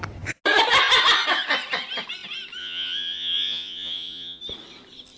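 A woman laughing in quick pulses, which about two seconds later turn into a long, high, wavering squeal that fades toward the end.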